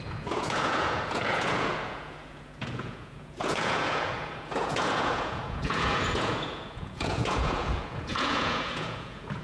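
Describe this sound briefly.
Squash rally.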